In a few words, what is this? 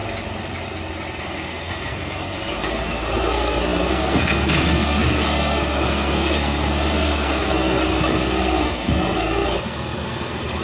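wheel loader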